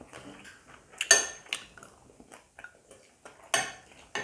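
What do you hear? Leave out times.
Chopsticks and spoons clicking now and then against ceramic rice bowls and plates during a meal, with quiet eating and chewing.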